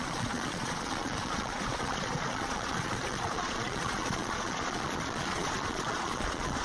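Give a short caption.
Brook of running water babbling and trickling steadily.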